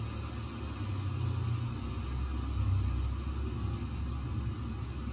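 A low, steady rumble with a fainter hiss above it.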